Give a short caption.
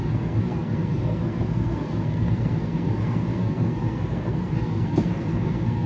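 Steady low hum and rush of fish-room aquarium equipment running continuously.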